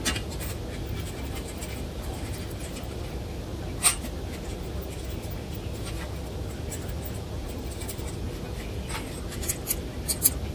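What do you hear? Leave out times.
Scattered light clicks, scrapes and knocks of metal parts being handled as swivel casters are fitted to a square steel-tube grill stand, over a steady low shop hum.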